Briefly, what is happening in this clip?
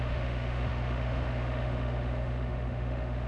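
Truck-mounted crane's engine running steadily to drive the boom's hydraulics during a lift, a constant low hum.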